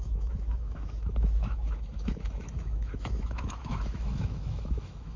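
Irregular crunching and crackling of footsteps and dog paws on dry corn stalks and stubble, over a steady low rumble of wind on the microphone.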